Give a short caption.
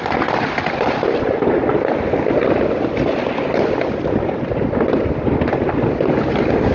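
New Year's Eve fireworks and firecrackers going off all over the neighbourhood: a dense, unbroken crackle of overlapping bangs with no pause.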